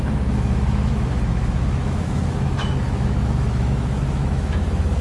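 A steady low engine drone, with a couple of faint clicks partway through.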